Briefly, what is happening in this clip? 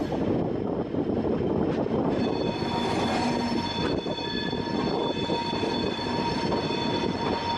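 Passenger train rolling slowly along a curved track.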